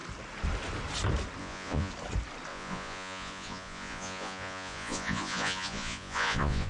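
Sharp knocks and clunks from a hinged plastic hatch lid being lifted on an aluminium jon boat while the compartment below is rummaged in: a few single knocks in the first half, then a quicker run of clatters near the end, over a faint steady hiss of water.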